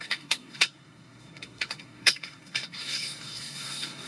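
Bolt and nut clinking against an aluminium IronRidge solar mounting rail as they are handled and slid into the rail's slot: about seven sharp metallic clinks over the first three seconds. A steady rushing hiss rises from about three seconds in.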